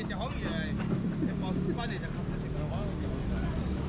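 A steady low motor hum, with a burst of voices and laughter in the first second and scattered faint talk after it.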